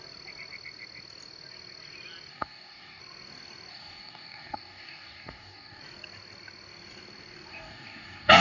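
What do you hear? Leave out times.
Evening chorus of insects and frogs: a steady high insect drone with short runs of rapid chirping pulses and a few faint clicks.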